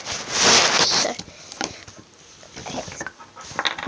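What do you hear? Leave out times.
Rainbow slime being pulled from its tub and squished by hand: a few short wet squelching, rustling bursts.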